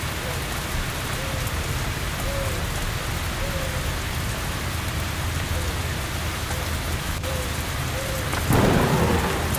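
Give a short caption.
Steady heavy rain falling in a thunderstorm, with a low continuous rumble underneath.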